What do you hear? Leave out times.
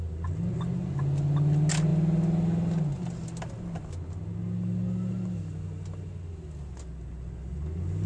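2000 Lincoln LS 3.9L V8 breathing through Flowmaster 40 mufflers, with straight pipes in place of the resonators, heard from inside the cabin while driving. The revs rise and fall several times as it pulls through the gears and lets off.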